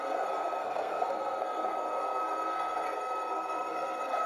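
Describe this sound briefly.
Steady underwater noise from a diving job at a ship's hull, with scattered sharp clicks.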